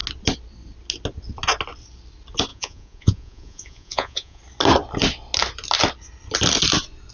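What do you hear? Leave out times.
Clear plastic battery adhesive pull pouch being peeled by hand off a Poco M6 5G's metal midframe.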